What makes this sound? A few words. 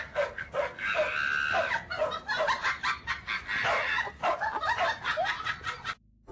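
dog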